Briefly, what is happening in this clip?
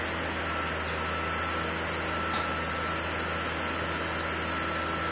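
Manitowoc 14000 crawler crane's diesel engine running steadily, a low drone with a steady whine over it, as the crane works its rock grapple.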